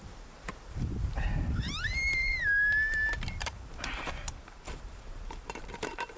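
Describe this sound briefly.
Metal camp cookware clinking and clattering.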